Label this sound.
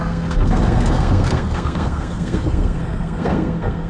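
garbage truck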